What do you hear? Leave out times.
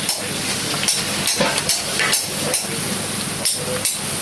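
Gram-flour batter for motichur laddu boondi sizzling as it drips through a perforated ladle into hot oil in a kadai.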